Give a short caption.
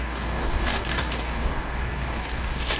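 Chewing and biting into crispy honey-glazed fried chicken close to the microphone: irregular crunches and mouth sounds.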